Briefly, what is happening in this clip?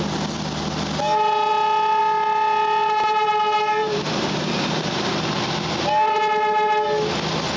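Darjeeling Himalayan Railway narrow-gauge diesel locomotive sounding its horn.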